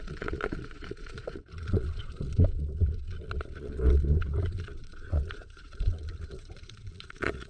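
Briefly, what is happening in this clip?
Muffled underwater sound of a diver struggling with a caught octopus.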